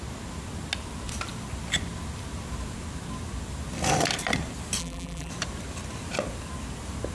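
Handling noise: a few light clicks, with a louder cluster of two or three knocks about four seconds in and another sharp click near the end, over a low steady room background.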